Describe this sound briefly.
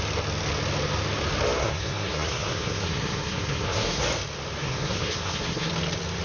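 Caterpillar crawler bulldozer's diesel engine running under load, with the clank of its steel tracks and rock crunching beneath them as it works down a rubble slope.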